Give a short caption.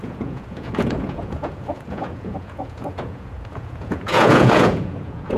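Chickens clucking softly.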